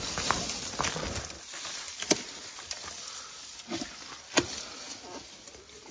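An African elephant feeding at close range, stripping bark and twigs from a small tree with its trunk and tusks: scattered sharp snaps and cracks, the two loudest about two and four and a half seconds in.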